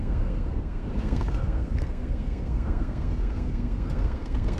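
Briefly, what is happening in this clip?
Giant Trance 3 full-suspension mountain bike riding down a dirt singletrack: steady wind rumble on the action-camera microphone and tyre noise, with frequent short clacks and rattles from the bike over bumps and roots.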